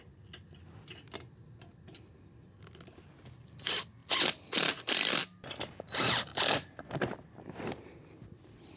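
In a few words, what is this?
impact driver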